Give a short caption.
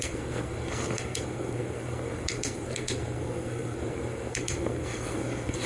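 Coast PolySteel 250 flashlight being handled and clicked: about half a dozen short, sharp clicks, mostly in quick pairs.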